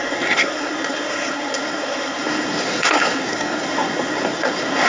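A few faint, sharp clicks and taps from a soldering iron and hands handling a metal radio chassis and its RF connector while the leads are soldered on, the loudest about three seconds in, over a faint steady hum.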